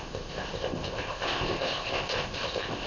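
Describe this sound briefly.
Raw rabbit pieces dropped one at a time into a plastic mixing bowl of oily marinade and pressed in by hand.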